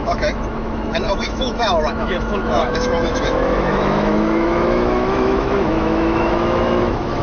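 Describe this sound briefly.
Twin-turbo V6 of a 1576 bhp Nissan R35 GT-R under hard acceleration.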